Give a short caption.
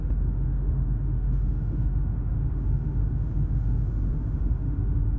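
Automatic car wash machinery running.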